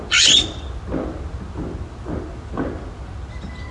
Soundscapes > Nature
Young blue Jay, hammering and car noise 08/18/2023
Blue Jay, hammering and car noise
animal, bird, blue-jay, farm